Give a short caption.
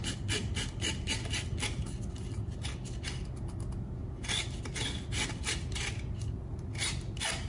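An LED bulb's threaded metal base being screwed by hand into a plastic lamp socket.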